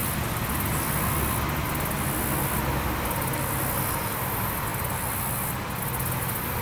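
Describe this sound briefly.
Insects chirring in a steady high-pitched hiss, over a low steady rumble.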